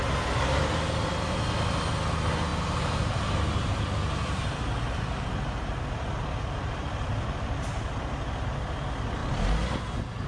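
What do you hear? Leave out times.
A Caterpillar C12 inline-six turbo diesel in a Freightliner Century Class semi truck running.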